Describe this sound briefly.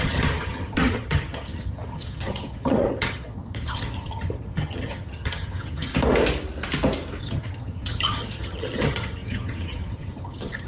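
Wet squelching and smacking of rice and curry being squeezed and mixed by hand on steel platters, with eating mouth sounds and irregular sharp clicks and smacks of fingers and food against the metal, a few of them louder than the rest.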